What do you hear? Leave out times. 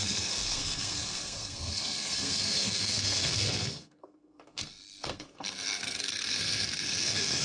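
Märklin 3091 BR 18 H0 model steam locomotive running on the track, its motor and gears making a steady mechanical whir.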